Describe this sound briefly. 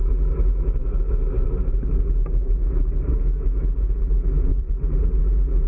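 Wind buffeting a bicycle-mounted camera's microphone while riding in traffic: a loud, steady low rumble mixed with road noise and a car running alongside.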